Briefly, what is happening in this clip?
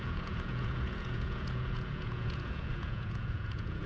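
Snowmobile engine running steadily under way, with a rumble on the microphone.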